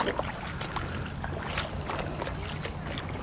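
Steady background noise of a shallow, rocky river's current, with a few faint clicks.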